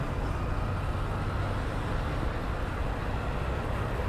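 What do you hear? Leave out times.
Honda CG 150 Fan's single-cylinder four-stroke engine running while riding in traffic, under steady wind rush on the microphone.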